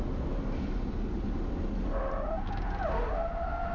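Car being driven hard on a track, heard from inside the cabin, engine running under load. From about two seconds in, the tyres squeal in several pitched tones that dip and rise again as the car slides.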